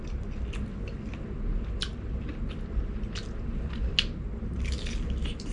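A man chewing and biting crispy fried chicken close to the microphone, with irregular crunches of the breading and wet mouth sounds.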